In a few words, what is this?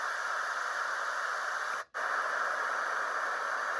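sound machine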